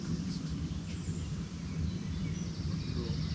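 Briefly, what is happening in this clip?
Woodland outdoor ambience: a steady low rumble with faint birdsong chirping high above it.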